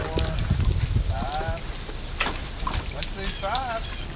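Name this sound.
pouring water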